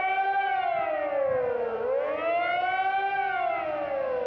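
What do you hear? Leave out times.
Civil defence siren wailing.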